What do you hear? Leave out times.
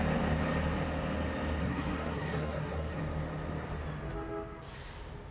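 First Great Western Class 165 diesel multiple unit idling with a steady low hum and a high whine.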